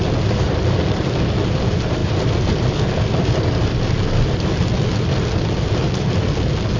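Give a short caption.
A steady, deep rumbling noise with no separate events or rhythm.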